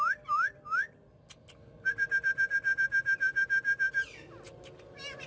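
Parakeet whistling: four quick rising whistles, then a rapid pulsing trill held on one high pitch for about two seconds, then a few short chirps.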